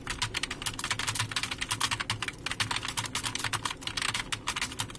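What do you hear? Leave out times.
Fast, continuous typing on a computer keyboard: a steady stream of key clicks.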